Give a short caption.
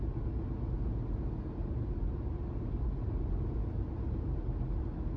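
Steady road and engine rumble inside a moving vehicle, picked up by the dash cam's built-in microphone.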